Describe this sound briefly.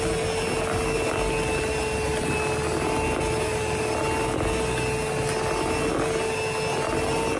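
Electric hand mixer running steadily at its lowest speed, its motor giving a constant whine, as it beats egg yolk batter.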